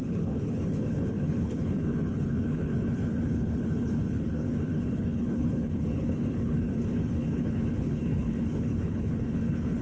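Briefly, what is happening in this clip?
Airbus A320-214's CFM56 jet engines running at low taxi thrust, heard inside the cabin over the wing: a loud, steady low drone with a faint whine above it that does not change.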